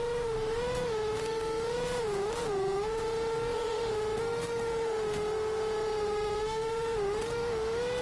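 Motors and propellers of an AOS 7 seven-inch FPV quadcopter with big motors, whining steadily as it cruises low and slow. The pitch wavers with the throttle and dips briefly twice, about two seconds in and again near the end.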